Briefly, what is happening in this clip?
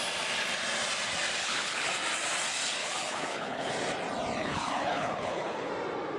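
Radio-controlled model jet taking off and climbing away: a high engine whine over a rushing noise, rising and falling in pitch with the throttle.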